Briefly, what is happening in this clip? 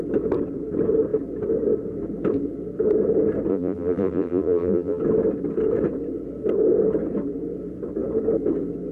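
Doosan DX140 excavator's diesel engine running under hydraulic load, heard from inside the cab, with frequent knocks and clatter as the bucket works the dirt.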